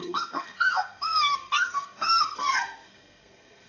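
Labrador puppy giving about six short, high-pitched whines in quick succession, most of them falling in pitch. The whines stop about three seconds in.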